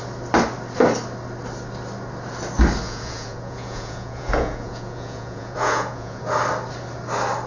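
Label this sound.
bucket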